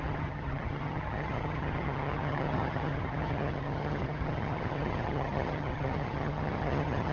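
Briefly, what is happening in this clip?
Wind rushing over the microphone of a motorcycle-mounted camera while riding at speed, steady throughout, with the motorcycle's engine and road noise underneath.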